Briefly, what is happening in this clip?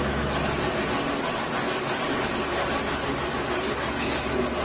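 Steady hiss of hot oil and popcorn kernels sizzling in a covered aluminium pot being shaken on a gas burner, before any kernel has popped.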